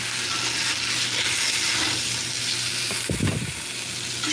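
Steak frying in coconut oil in a cast-iron skillet: a steady sizzle that swells about two seconds in. A brief low knock comes about three seconds in.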